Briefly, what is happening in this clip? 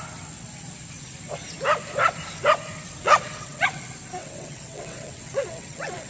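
A dog barking repeatedly in short, sharp barks, many of them in quick pairs, with irregular pauses between, over a steady low hum.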